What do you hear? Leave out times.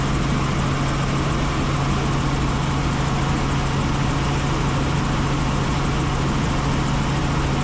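Helicopter running steadily: a constant loud drone of engine and rotors with a strong low hum.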